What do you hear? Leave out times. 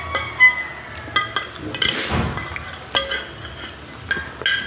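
Metal fork and spoon clinking on a plate: about a dozen sharp clinks, each with a short ring, at irregular intervals as noodles are scooped up.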